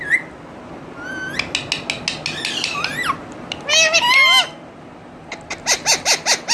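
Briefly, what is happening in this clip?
Indian ringneck parakeet calls: high whistles that glide up and down, mixed with bursts of rapid, even chattering pulses, in short bouts with brief pauses.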